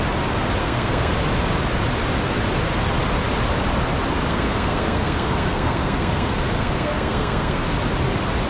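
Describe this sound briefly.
Iguazu Falls: a loud, steady rush of water pouring over the cliffs and churning through the rapids below.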